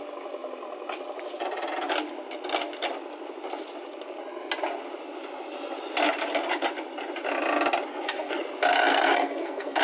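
JCB 3DX backhoe loader digging: its engine and hydraulics running while the bucket scrapes and rattles through dry soil, with short clatters throughout. A louder burst of noise comes about eight and a half seconds in.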